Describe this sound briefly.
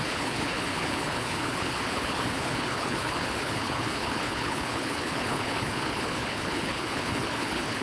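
Heavy rain pouring down in a steady, unbroken wash.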